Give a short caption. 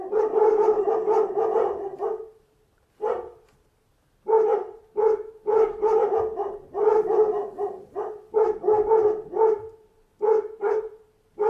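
A pack of dogs barking in fast, overlapping runs, broken by a few short pauses.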